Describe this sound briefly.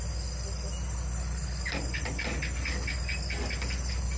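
Crickets chirring steadily, a high even drone.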